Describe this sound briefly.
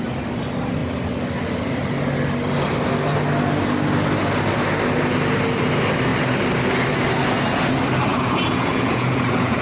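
Street traffic.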